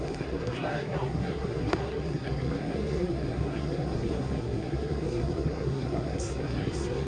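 Steady engine drone and cabin rumble heard from inside a slow-moving vehicle, with a low pulsing hum under it and faint voices in the background.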